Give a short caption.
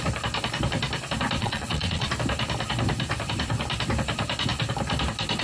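Wooden spinning wheel running while yarn is plied: a fast, even rattling whirr from the turning flyer and bobbin, with a low rumble underneath.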